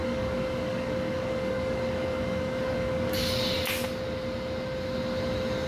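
A TIG welding arc struck once to tack two exhaust pipe sections together, a little pop: about half a second of high hissing buzz a little over two and a half seconds in, ending in a sharp click, over a steady hum.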